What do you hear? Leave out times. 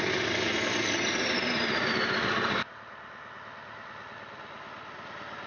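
Heavy diesel trucks with loud exhaust pipes revving hard while their drive wheels spin in smoky burnouts, one truck after another. A high whistle glides down during the first truck's run and rises and falls during the next.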